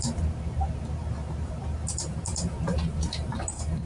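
A few faint clicks of a computer mouse in small groups while structures are drawn in chemistry drawing software, over a low steady room hum.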